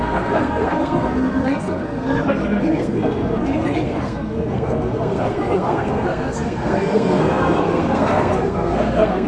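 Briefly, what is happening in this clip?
Many people talking at once: a steady chatter of overlapping voices with no single speaker standing out.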